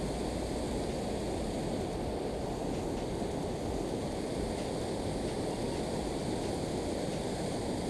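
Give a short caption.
Water pouring over a dam spillway.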